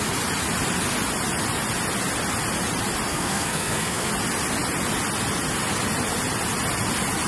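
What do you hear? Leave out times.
A fast whitewater river rushing over rocks: a steady, unbroken noise of running water.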